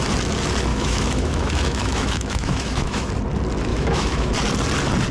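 Bubble wrap and plastic wrapping crinkling and crackling as they are pulled and handled, with a sharper crackle about four and a half seconds in.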